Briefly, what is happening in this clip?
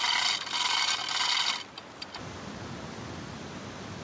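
A hand tool rasping on wood in quick back-and-forth strokes.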